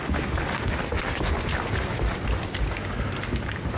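Quick footsteps running up carpeted stairs: a string of soft, irregular thumps.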